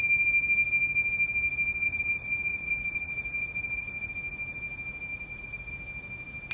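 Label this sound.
tingsha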